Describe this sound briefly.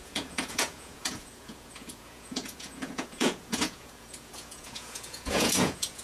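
Light knocks, clicks and scrapes of hands working on a wooden wall frame.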